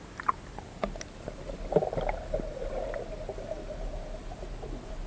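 Muffled underwater water noise around a submerged camera: a few sharp clicks, then steady bubbling gurgling from about two seconds in.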